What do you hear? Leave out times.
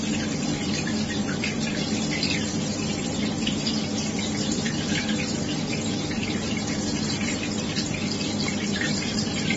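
Reef aquarium's water circulation: a faint, steady trickle and dripping of moving water.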